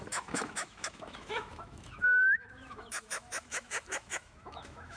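A person calling chickens with rapid lip-smacking clicks, about six a second, broken about two seconds in by one short, loud whistle that rises sharply at the end.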